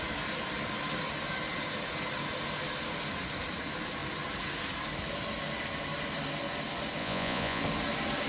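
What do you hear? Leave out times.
Sawmill saw running steadily: a constant mechanical hum with a strong, even hiss over it.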